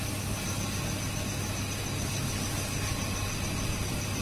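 Steady mechanical hum under an even hiss, holding level without change.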